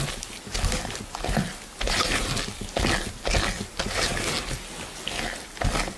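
A spatula folds thick cocoa macaron batter against the side of a bowl (macaronage), making irregular wet scrapes and slaps, roughly one or two strokes a second.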